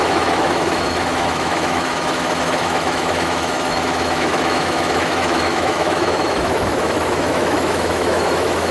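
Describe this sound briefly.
Helicopter cabin noise.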